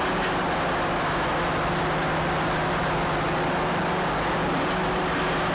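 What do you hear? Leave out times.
John Deere 450C crawler dozer's diesel engine running steadily and very loud, heard close up from a camera on the machine, as the dozer creeps forward.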